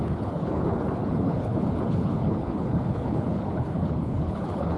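Steady low rumble of the container ship SITC OSAKA passing close by, its engine and bow wave mixed with wind buffeting the microphone.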